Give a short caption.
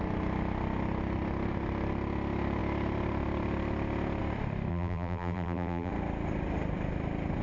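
Go-kart engine heard from the driver's seat, running hard through laps, its pitch rising and falling again and again as the throttle is opened and eased.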